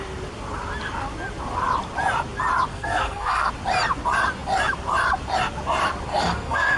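Muscovy ducks calling: a run of short calls, two or three a second, starting faint and growing louder about two seconds in.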